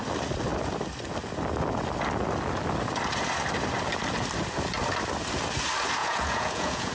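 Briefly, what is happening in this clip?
Shantui crawler bulldozer running under load, with stone crunching and grinding as the blade pushes rock; the crunching surges several times over a steady machine rumble.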